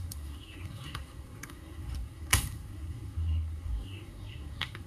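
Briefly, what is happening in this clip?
Hard plastic clicks and snaps as the swivel-cord end of a hair straightener's housing is pried open with a metal pick. There are scattered small clicks.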